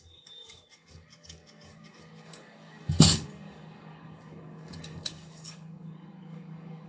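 Large metal tailor's shears snipping through sheer fabric in a quick run of short snips, then one loud knock a little under three and a half seconds in as the shears are set down on the table. A few lighter clicks follow, over a low steady hum.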